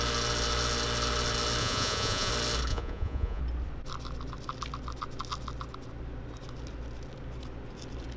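Electric whipped-cream dispensing machine running steadily with a motor hum and hiss as it pipes cream out of its nozzle, stopping about three seconds in. After it, lighter ticks and small knocks.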